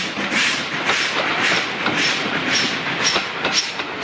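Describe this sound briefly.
Steam locomotive working hard.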